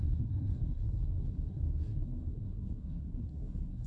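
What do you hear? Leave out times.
Road and engine rumble of a moving RV van, heard from inside the cab.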